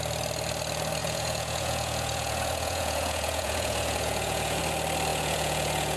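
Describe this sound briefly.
Farmall M tractor's four-cylinder gasoline engine running steadily as the tractor is driven, its note shifting a few times.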